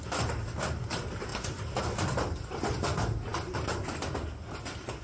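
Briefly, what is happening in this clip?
Heavy rain with hail: hailstones hitting the ground and nearby objects in a dense, unbroken clatter of small impacts.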